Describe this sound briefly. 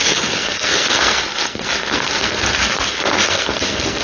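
Thin plastic carrier bag crinkling and rustling continuously as it is opened by hand and a sack of bird seed is pulled out of it.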